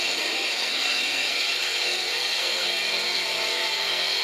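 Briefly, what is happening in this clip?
Handheld electric concrete cut-off saw running steadily under load as it wet-cuts through old, thick basement floor concrete.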